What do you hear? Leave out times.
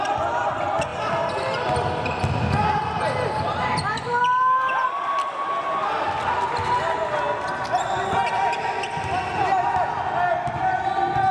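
Basketball dribbled on a hardwood gym floor, with players and onlookers calling out throughout, echoing in a large hall.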